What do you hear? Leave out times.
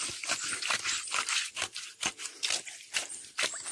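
Hand digging in wet mangrove mud.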